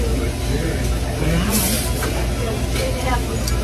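Restaurant dining-room background: a steady low rumble with indistinct voices and a short noisy sound about halfway through, while people eat.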